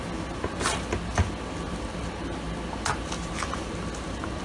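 Small scissors snipping embroidery thread: a handful of faint, sharp clicks spread over several seconds, the clearest a little after two and a half seconds in.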